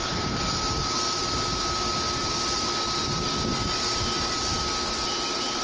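E233-series electric motor car (MoHa E232) standing at a platform with its on-board equipment and air-conditioning running: a steady hum and rush of fans with one constant high whine throughout.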